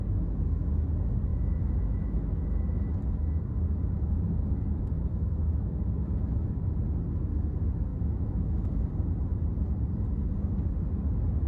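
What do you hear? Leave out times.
Steady low rumble of a car driving at an even speed, heard inside the cabin: engine and tyre noise from the road.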